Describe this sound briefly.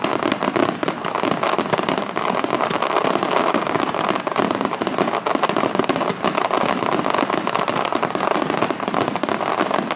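A dense barrage of aerial fireworks: many small star-shell bursts going off in quick succession, a continuous fast popping and crackling with no let-up.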